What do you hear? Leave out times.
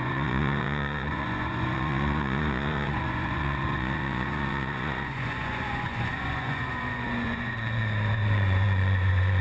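KTM Super Duke's V-twin engine at racing pace: revs climb through the gears with sudden drops at each upshift.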